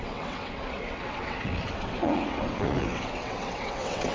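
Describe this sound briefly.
Märklin model train running along its track, a steady rolling whir of motor and wheels.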